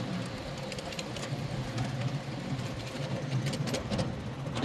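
Coal-fired miniature steam train running along its track: a steady mechanical rumble, with a few sharp clicks near the end.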